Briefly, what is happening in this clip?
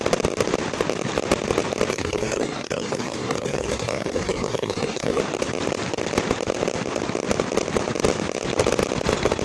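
Fireworks finale: a dense, continuous barrage of aerial shell bursts and crackling.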